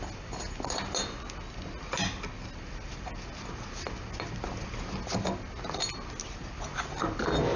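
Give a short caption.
Scattered metallic clinks and clanks of tools and loose engine parts being handled, as the round top cover of a 1937 Sears Waterwitch outboard motor is lifted off.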